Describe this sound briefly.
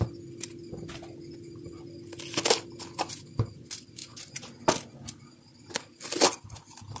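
Green bell peppers being cored with a stainless-steel pepper corer: irregular crisp crunches and tearing of the pepper flesh as the tool is twisted in, with small clicks of metal. The sounds are quiet.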